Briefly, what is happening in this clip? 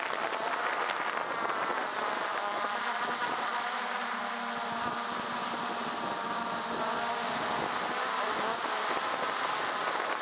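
MJX Bugs 3 quadcopter's brushless motors and propellers whirring steadily, heard from a camera mounted directly beneath the drone; the whir holds several tones that waver slightly as it flies.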